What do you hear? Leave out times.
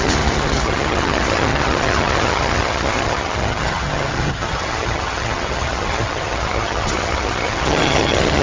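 Steady rushing of a rain-swollen mountain stream.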